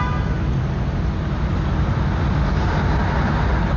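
Street traffic: a brief car horn toot at the very start, then a steady low rumble of passing vehicles.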